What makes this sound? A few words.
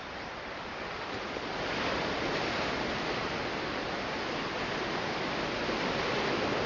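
ocean waves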